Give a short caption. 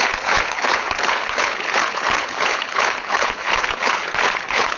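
Audience applause.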